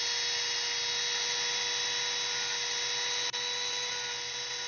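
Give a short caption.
Handheld rotary tool with a small abrasive wheel spinning at high speed.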